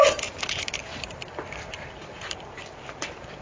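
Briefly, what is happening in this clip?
Akita Inu dog vocalizing.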